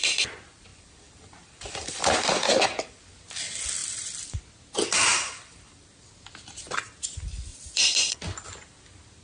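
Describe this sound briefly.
Small plastic containers and plastic bags being opened, squeezed and emptied of glitter and foam beads into a glass tray: irregular crinkling, rustling and clicking.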